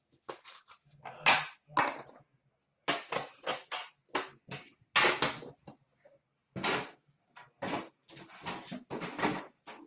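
A run of short rustling and handling noises, a dozen or so brief bursts with gaps between them, as trading cards and their plastic and cardboard packaging are sorted by hand.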